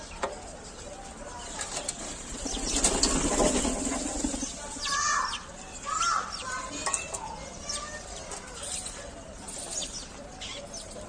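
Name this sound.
bird wings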